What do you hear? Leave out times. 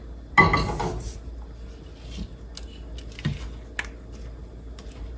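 A spoon stirring thick lentil curry in a stainless steel Instant Pot inner pot: faint scrapes and small clicks against the pot.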